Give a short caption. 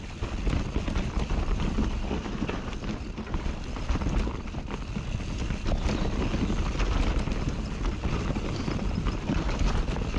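Nukeproof Mega enduro mountain bike descending a dirt trail: tyres rolling and skidding over dirt and roots, the bike rattling with frequent knocks over bumps, under a steady rush of wind on the microphone.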